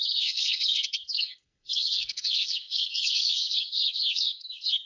Sound effects > Animals
Robins and finches singing in a bush on an overcast late winters day.